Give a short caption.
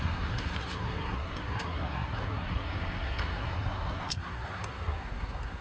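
Wood fire burning in a metal fire bowl, with sharp pops and crackles from the burning wood scattered through, over a steady low rumble.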